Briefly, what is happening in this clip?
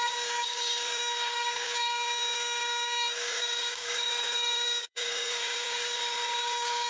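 Electric router spinning at high speed, a faint steady high-pitched whine, as its straight bit cuts a mortise into hard oak on a sliding mortising jig.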